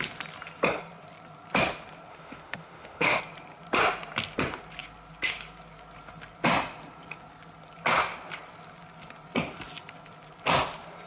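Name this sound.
hatchet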